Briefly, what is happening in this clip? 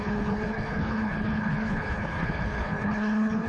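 Sport motorcycle engine running at high revs at track speed, with heavy wind buffeting on the tail-mounted microphone.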